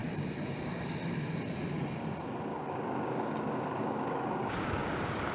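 Military jet aircraft taking off: steady engine rush with faint high whining tones. The whine fades about two and a half seconds in, and the sound shifts again about four and a half seconds in.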